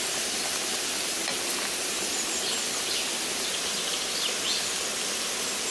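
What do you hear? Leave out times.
Forest ambience.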